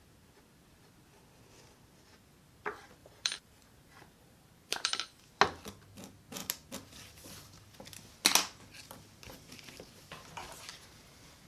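Small hand tools and leather being handled and set down on a wooden workbench: irregular sharp clicks and clinks, a couple with a brief high metallic ring, the loudest a few seconds before the end.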